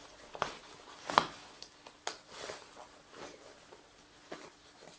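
A handful of faint rustles and soft clicks as a person shifts and moves in a waterproof jacket, over a faint steady hum.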